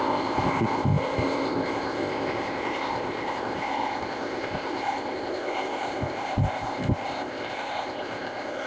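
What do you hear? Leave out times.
Electric off-road bike's motor whining while riding along a dirt trail.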